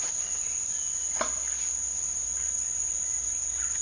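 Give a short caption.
A steady, high-pitched chorus of forest insects buzzing without a break, with a low rumble beneath it and a few short faint chirps.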